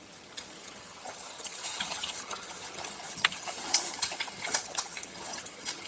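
Scattered soft clicks, scratches and rustles, thickest in the middle, as young puppies crawl and paw about on fleece bedding.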